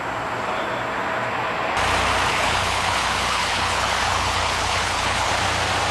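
Turbocharged LS VTEC four-cylinder in an Acura Integra running steadily at idle, with no revving. About two seconds in the sound steps up abruptly, louder and with more low rumble.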